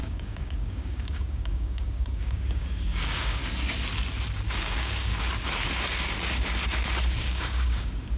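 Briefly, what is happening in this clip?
A few light, sharp clicks.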